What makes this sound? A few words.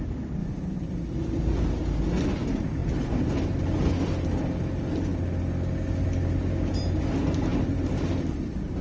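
bus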